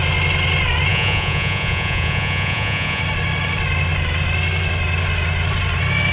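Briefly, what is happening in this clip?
Low-compression Gen 5 454 big-block Chevrolet V8 with a high-lift, short-duration hydraulic cam, idling on a run stand while its carburetor is adjusted.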